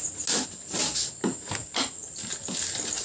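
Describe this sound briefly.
Packing tape on a cardboard shipping box being cut with scissors and pulled away: a string of short, sharp snaps and rips.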